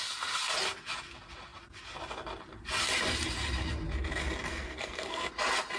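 Scissors cutting through a paper pattern sheet, with the paper rustling as it is handled. The sound comes in soft bursts and grows fuller from about two and a half seconds in.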